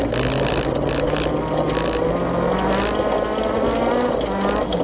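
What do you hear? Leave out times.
Honda CRX rally car's engine heard from inside the cabin at speed, revving up in rising glides and dropping back at each gear change. Gravel crackles against the underside.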